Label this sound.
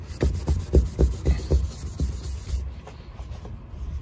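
wiping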